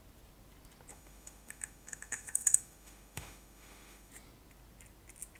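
Small plastic clicks and rattles as a cheap disco light's clear faceted plastic dome and housing are handled during reassembly. There is a quick cluster of sharp clicks about one and a half to two and a half seconds in and a single knock a moment later.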